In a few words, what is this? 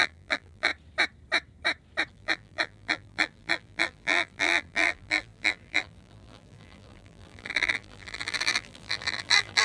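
duck call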